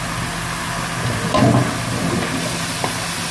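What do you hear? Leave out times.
Strips of bottle gourd (opo) frying with a steady sizzle while a wooden spatula stirs them in a metal pan.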